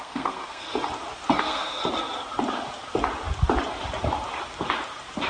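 Footsteps of a person walking on hardwood floors, a steady series of knocks about two a second, with heavier low thumps in the second half.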